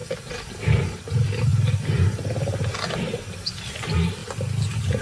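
Lions growling in repeated low rumbles while feeding together on a fresh kill.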